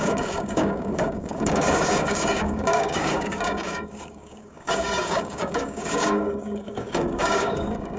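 Seven-rod carbon fiber sound sculpture with a 3D-printed PLA core being rolled and dragged over rocks, its rods scraping and rubbing in a dense rasping clatter with some ringing tones. It fades away about halfway through, then starts again suddenly.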